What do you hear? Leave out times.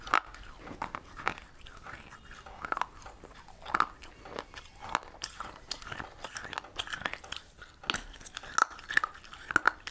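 A person biting off and chewing pieces of a clay pot, dry gritty crunching close to the microphone.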